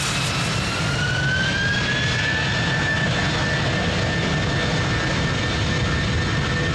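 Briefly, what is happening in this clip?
Airbus A320's twin IAE V2500 turbofans spooling up to takeoff thrust.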